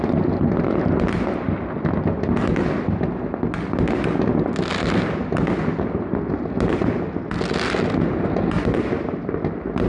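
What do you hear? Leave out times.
Many fireworks going off at once.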